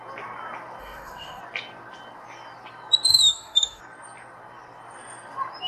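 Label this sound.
animal calls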